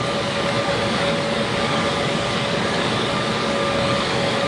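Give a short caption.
Cabin noise of an Embraer 170 airliner on final approach with flaps extended: a steady rush of airflow and the hum of its GE CF34 turbofan engines, with a few steady whining tones held throughout.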